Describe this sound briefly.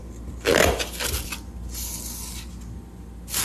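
Thin plastic carrier bag rustling and crinkling as hands pull it open around a foam takeout box.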